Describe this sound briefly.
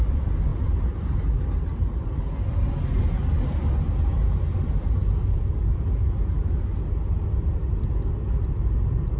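Road and engine noise of a car heard from inside as it pulls away from a stop.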